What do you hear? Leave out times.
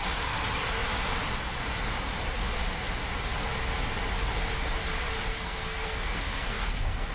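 Road noise inside a taxi's cabin on a wet motorway: a steady low rumble of tyres and engine.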